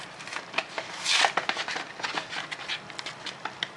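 Plastic blister pack with a cardboard backing being handled and pried open by hand: a run of sharp plastic crackles and clicks, with a louder rustling burst about one and a half seconds in.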